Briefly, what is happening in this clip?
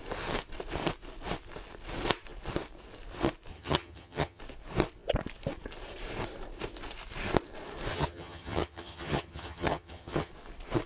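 Compacted frozen shaved ice being bitten and chewed: a dense, continuous run of crisp crunches, one after another with no pause.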